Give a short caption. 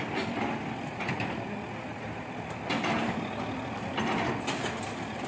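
Backhoe loader diesel engines running as their arms break down a building's walls.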